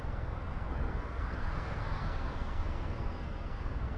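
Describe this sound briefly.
Riding a motor scooter in city traffic: wind rumbling on the microphone over engine and road noise, with a few swells of higher hiss.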